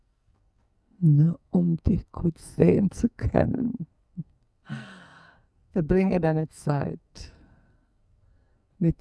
Speech > Solo speech
FOR FREE. verbirnge deine Zeit nur mit jemandem, der stunden fahrien würde nur um dich kurz sehen zu können. If you like, thank you !!!